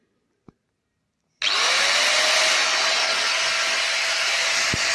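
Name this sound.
angle grinder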